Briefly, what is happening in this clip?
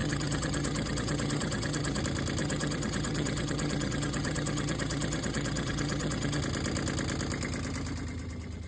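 Universal M25XP three-cylinder marine diesel running steadily, heard close up in its open engine compartment with a fast, even clatter; the owner considers these sounds bad.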